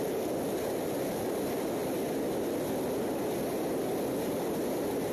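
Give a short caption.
Outboard motor of a coaching launch running steadily underway, with steady wind and water noise.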